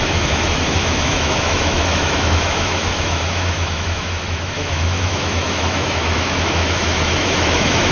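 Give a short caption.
Small waves washing onto a sandy beach in a steady wash of surf that swells gently now and then, over a low rumble of wind on the microphone.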